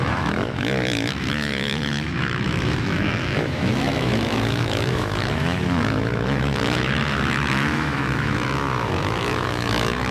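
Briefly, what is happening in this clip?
Motocross bike engines running hard without a break, their pitch rising and falling as they rev.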